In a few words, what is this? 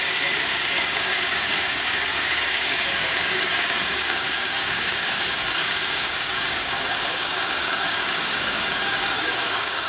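bengal flare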